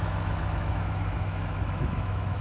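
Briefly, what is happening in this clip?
Diesel engine of a Mercedes-Benz Unimog drilling-rig truck running at low revs as it drives slowly onto a grass plot.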